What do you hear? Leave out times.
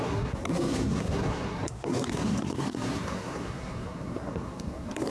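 A 36-shot fan fireworks cake firing shot after shot.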